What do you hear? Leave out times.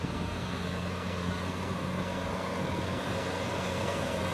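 Kubota M6040 SU tractor's four-cylinder diesel running steadily as it tills a muddy rice paddy.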